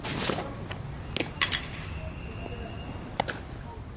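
A softball change-up pitched: a sharp smack about half a second in as the windmill delivery comes through, then the ball popping into the catcher's mitt about a second later, followed by a few lighter knocks.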